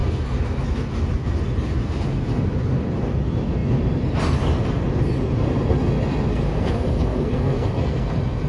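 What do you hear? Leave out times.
Freight train cars rolling past close by: a steady rumble of steel wheels on rail with faint clicks from the wheels.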